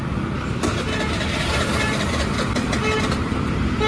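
Road traffic running steadily, with a light click about a second in and a short, faint vehicle horn toot around three seconds in.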